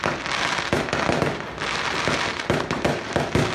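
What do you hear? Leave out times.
Fireworks display: a dense barrage of aerial shells bursting in rapid bangs over continuous crackling.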